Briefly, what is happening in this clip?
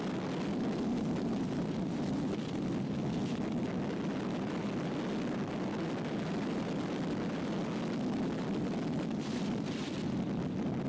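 Wind buffeting the camera's built-in microphone at highway speed, a steady loud rush, with the Triumph Trident 660's inline three-cylinder engine running steadily underneath.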